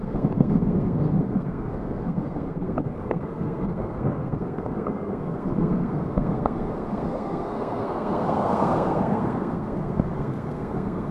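Wind rushing over the microphone while riding an Inmotion V11 electric unicycle, with a louder rush that swells and fades about eight and a half seconds in.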